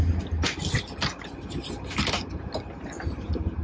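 Hard plastic parts of a Transformers action figure being handled and pushed together during its transformation: a string of faint, irregular clicks and taps as tabs are worked into their slots.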